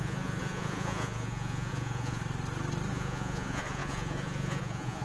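A small vehicle's engine running steadily while driving down a rough, rocky dirt road, with a few knocks and rattles from the bumps.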